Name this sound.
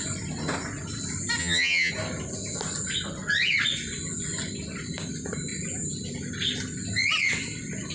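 zebra finch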